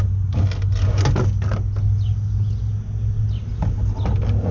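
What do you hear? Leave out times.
Scattered knocks and clicks of a plastic air filter box and its lid being handled and fitted in an engine bay, over a steady low rumble.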